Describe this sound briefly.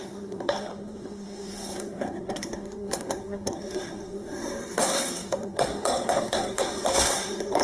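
LEGO plastic bricks clicking and rattling as a hand works a brick-built garbage truck's side-loader arm and sets brick garbage cans down on the floor.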